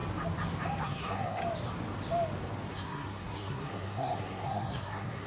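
Birds calling in the background: short, high, falling chirps about every half second, with a few lower calls that rise and fall. A steady low hum runs underneath.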